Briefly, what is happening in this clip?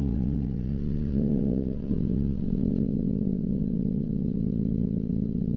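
2012 Chevy Cruze's 1.8-litre four-cylinder engine running with the exhaust manifold removed, open to the air.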